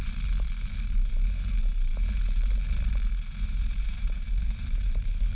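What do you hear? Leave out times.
Continuous low rumble of wind and handling noise on a body-worn GoPro as the wearer walks across a wooden suspension bridge, with a few faint taps and a steady high insect drone underneath.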